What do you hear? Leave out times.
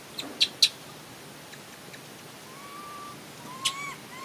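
High whistled animal calls: one long note.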